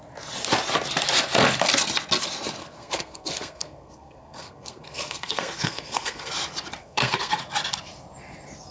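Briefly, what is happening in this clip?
A cardboard box being handled and opened by hand: irregular rubbing, scraping and tapping of cardboard.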